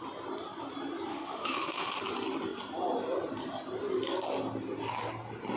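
A crisp kerupuk cracker being bitten and crunched close to the microphone: a run of crackly crunching about two seconds in, then two sharp bites a little past the middle.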